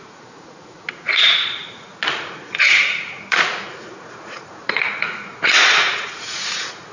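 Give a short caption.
Steel tubes and rubber-topped pads of height-adjustable lift feet being slotted together and set down on a hard floor: a series of about a dozen metallic clinks and knocks, several ringing briefly.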